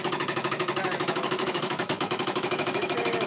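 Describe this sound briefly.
Hydraulic rock breaker hammer pounding rapidly and without pause on hard blue granite, over the steady running of the machine's engine.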